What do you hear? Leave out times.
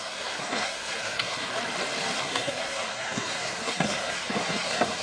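Horse wading through a shallow river, its hooves splashing water in an irregular beat.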